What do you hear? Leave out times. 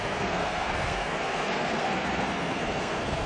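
Heavy hurricane rain pouring down steadily.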